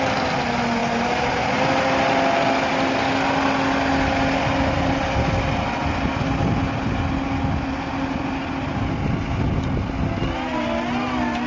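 Diesel engine of an SLM 4300 self-loading concrete mixer running steadily under load as it lifts its loader bucket of sand. About ten seconds in, the engine note shifts and wavers.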